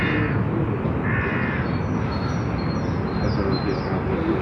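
A crow cawing twice, two harsh calls about a second apart near the start, with small birds chirping thinly and high in the background.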